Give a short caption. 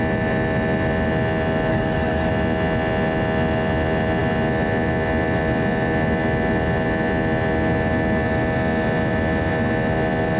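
Airbus A320-200 jet engines at takeoff thrust heard from inside the cabin: a steady loud noise with several held whining tones.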